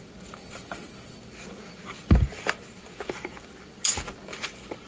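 Charging handle and bolt of an HK 416 .22 long rifle being worked by hand, giving a dull metallic clack about two seconds in, a lighter click just after it, and a sharp metallic click about four seconds in.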